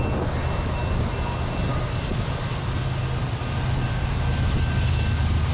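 Approaching Canadian Pacific GE diesel freight locomotives: a steady low engine drone in the distance, growing slowly louder as the train nears.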